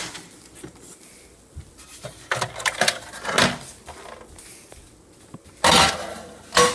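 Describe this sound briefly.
A series of sharp knocks and thumps as a Nintendo 64's plastic case is handled and set inside a microwave oven.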